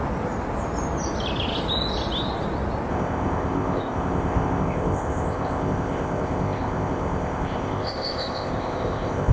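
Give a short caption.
Steady low outdoor background noise with a few short, faint songbird chirps scattered through it.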